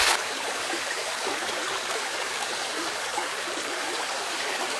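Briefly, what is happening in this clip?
Steady rush of water and rain.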